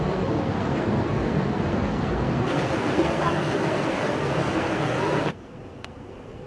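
Stream water flowing over rocks, a steady rushing hiss that cuts off abruptly about five seconds in, leaving near silence.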